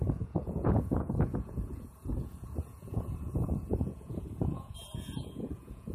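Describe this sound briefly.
Wind buffeting the microphone in irregular low gusts while riding along a road on an electric bicycle.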